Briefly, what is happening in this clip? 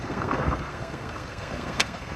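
Wind buffeting the microphone of a moving bicycle, a rushing noise that swells and eases.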